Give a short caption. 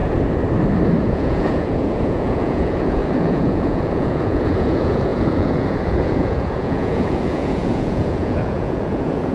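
Ocean surf washing and breaking over a rock ledge, with wind buffeting the microphone.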